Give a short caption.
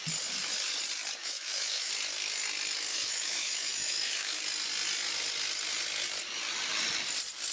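Electric demolition hammer with a dust-shroud chisel chipping glazed saltillo tile off a concrete floor: rapid, steady hammering mixed with the crackle of breaking tile.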